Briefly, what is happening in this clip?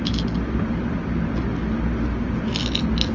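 Scattered rustles and short clicks of a person moving right beside the microphone, over a steady low hum.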